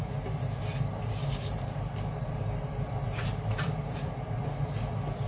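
Silicone spatula scraping sticky minced-meat paste from a stainless steel bowl, a few soft scrapes and taps, the clearest about three and a half seconds in, over a steady low hum.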